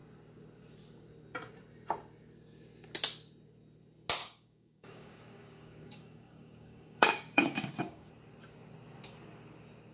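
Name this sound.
rice cooker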